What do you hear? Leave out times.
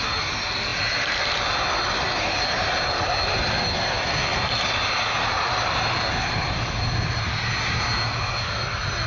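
BAe Hawk jet trainers' Rolls-Royce Turbomeca Adour turbofans running at low power as the jets move slowly on the runway.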